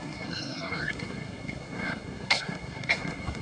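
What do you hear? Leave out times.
Mother Siberian cat purring steadily with her newborn kittens.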